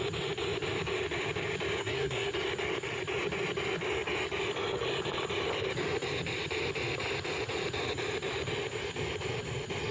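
Spirit box radio scanner sweeping through stations: steady static chopped by rapid, even clicks, with brief fragments of radio sound.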